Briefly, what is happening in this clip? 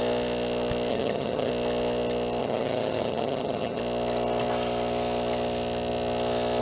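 Small air pump humming steadily as it bubbles air through sodium persulfate etchant in a homemade PCB etching tank, keeping the heated solution mixed.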